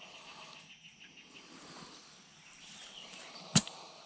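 One sharp knock of a machete blade chopping down through a cottonmouth's neck into the ground, about three and a half seconds in, over faint insects and birds.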